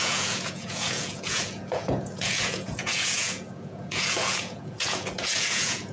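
Silicone spatula scraping and scooping thick buttercream around a plastic mixing bowl, in a series of short rubbing strokes.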